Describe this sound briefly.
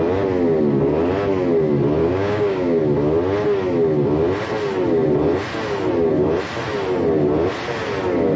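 A Yamaha underbone race bike's single-cylinder engine is revved hard on its stand.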